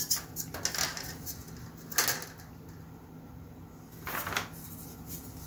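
A few short scrapes and light taps of small workbench handling as a thin balsa strip is laid along the pins on a model-building board, the loudest about two seconds in, over a faint steady hum.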